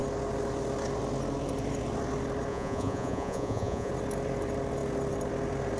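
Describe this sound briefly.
Walk-behind gas lawn mower with a Briggs & Stratton engine running steadily while cutting grass.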